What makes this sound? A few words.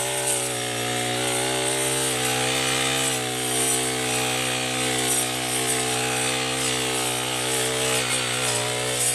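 brush cutter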